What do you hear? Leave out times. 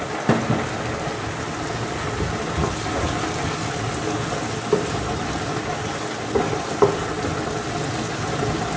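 Chopped tomatoes and vegetables sizzling steadily in a frying pan, with a few sharp taps and scrapes of a wooden spatula as they are stirred.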